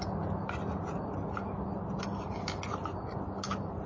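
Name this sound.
caster wheel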